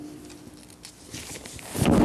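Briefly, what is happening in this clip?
Bible pages being turned and paper handled at a pulpit: a few short knocks and rustles.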